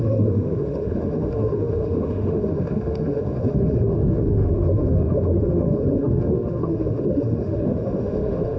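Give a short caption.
Muffled underwater sound as picked up by a submerged camera: a steady low rush of water and air bubbles from the divers' air-fed helmets, with a faint steady hum underneath.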